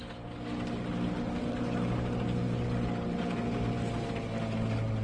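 Old 4 hp Johnson outboard motor running steadily, pushing an aluminium canoe along; its hum grows a little louder about one and a half seconds in.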